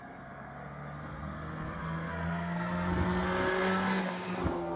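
Ford Focus RS with its turbocharged 2.3-litre four-cylinder driving up and past. The engine note climbs steadily in pitch and grows louder to a peak about four seconds in as the car goes by, then drops in pitch and fades as it moves away.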